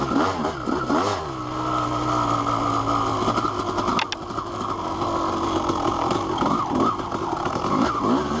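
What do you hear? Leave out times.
Honda CR250R single-cylinder two-stroke dirt bike engine being ridden hard, revving up and falling back over and over as the throttle is worked.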